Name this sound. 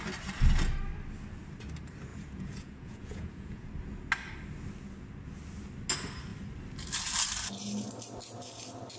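coins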